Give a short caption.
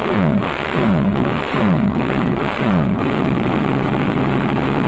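Supercharged alcohol-burning V8 of a 1977 Sanger picklefork ski-hydro drag boat, freshly built, running loud at a fast idle with sharp throttle blips that rise and fall in pitch.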